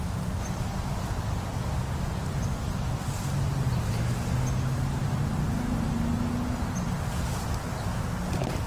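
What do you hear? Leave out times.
A person blowing long breaths into a broom sedge tinder bundle to bring a char ember to flame, over a steady low rumble.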